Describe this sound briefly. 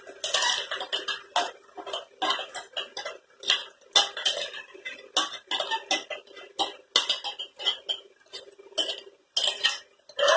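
A spoon scraping and knocking against the inside of a mixer-grinder jar while ground masala paste is emptied into a pan.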